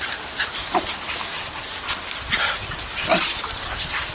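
Two dogs play-fighting, giving short rising yips and vocal calls about three times, with paws scuffling on dirt.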